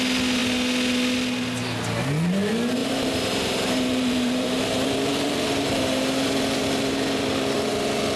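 Lamborghini Murciélago LP640's V12 engine revved on the spot and held at a steady raised speed. About two seconds in it drops back briefly, then climbs again and holds.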